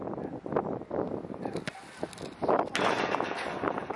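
Wind rumbling in gusts on the microphone, with a few sharp thumps.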